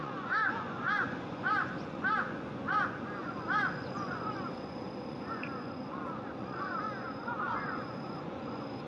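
Large-billed crow cawing, six loud caws in a row about half a second apart, followed by softer chirping calls.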